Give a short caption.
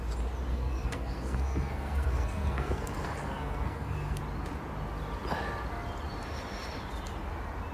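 Sparse faint clicks and small knocks of a metal polar-scope bracket being handled and seated in an equatorial mount's polar-scope housing, over a steady low rumble.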